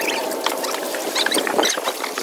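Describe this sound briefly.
Hand-rowed wooden sampans: oars splashing in the water and creaking against the boats, making many short, scattered high squeaks.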